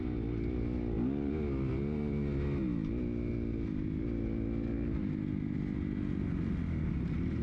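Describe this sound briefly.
Kawasaki KX motocross bike's engine under riding load, its pitch climbing and dropping over and over as the throttle is worked around a dirt track.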